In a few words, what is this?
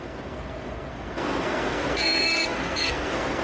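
ship horn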